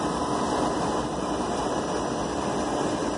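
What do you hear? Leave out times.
Diesel-electric freight locomotives idling while the train stands stopped.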